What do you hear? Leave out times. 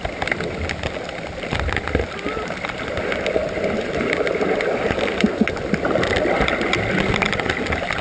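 Underwater reef ambience heard through a GoPro's waterproof housing: a muffled, steady wash of moving water with scattered sharp clicks and crackles, swelling louder now and then.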